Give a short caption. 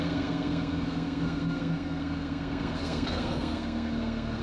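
Alexander Dennis Enviro200 single-deck bus heard from inside the passenger saloon.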